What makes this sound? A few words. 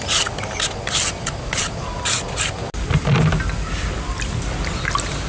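vegetable peeler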